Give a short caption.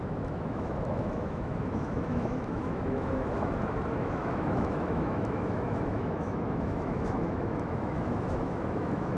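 Steady urban field recording.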